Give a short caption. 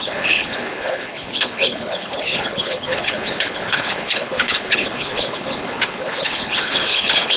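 Small birds feeding on seed scattered on gravel, chirping faintly now and then among many light clicks and ticks.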